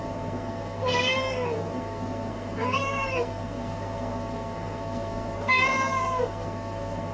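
Domestic cat meowing three times, each meow rising and then falling in pitch, the third the loudest.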